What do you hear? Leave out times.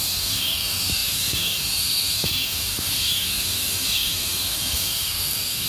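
Insects calling in a steady chorus.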